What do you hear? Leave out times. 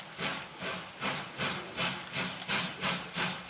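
Ty2 two-cylinder steam locomotive starting a train and accelerating, its exhaust beats getting quicker and closer together.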